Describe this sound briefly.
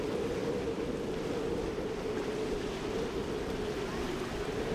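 Waves and wind buffeting the microphone, with a boat motor droning steadily through the inlet.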